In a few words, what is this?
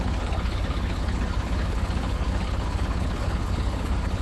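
diesel engine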